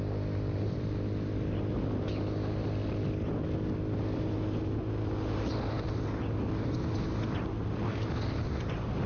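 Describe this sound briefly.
Jasscol 200cc trike engine running at low revs.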